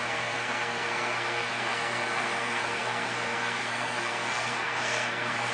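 Steady faint hiss with a low, even hum: background noise with no distinct event standing out.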